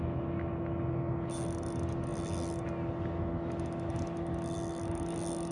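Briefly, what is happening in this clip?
A steady mechanical drone, like a motor running at constant speed, holding one unchanging pitch throughout.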